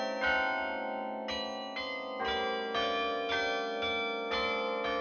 Beffroi de Bergues - Département du Nord
Maître carillonneur : Mr Jacques Martel
Hauts-de-France, France métropolitaine, France, 13 June 2020